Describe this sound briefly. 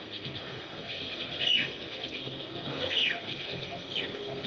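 Small birds chirping faintly in the background.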